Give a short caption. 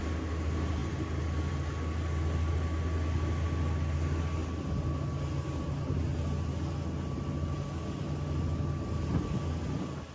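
Motorboat engine running steadily underway.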